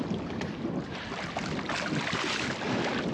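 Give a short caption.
Wind buffeting the microphone aboard a small boat, with water washing against the hull and irregular brief louder bursts.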